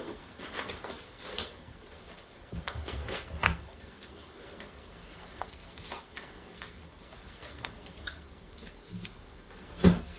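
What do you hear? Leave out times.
Workshop press forcing a steel end cap into the tube of a hammer head: quiet, scattered creaks and clicks with a few louder knocks.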